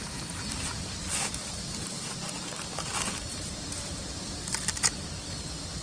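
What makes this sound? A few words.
crackling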